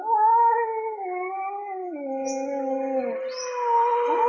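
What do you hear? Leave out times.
Two tomcats caterwauling at each other in a territorial standoff: long, drawn-out yowls that waver up and down in pitch, the threat calls of males before a fight.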